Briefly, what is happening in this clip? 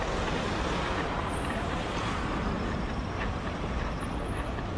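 Steady outdoor city-street noise: a continuous low rumble of traffic mixed with wind, with a few faint ticks.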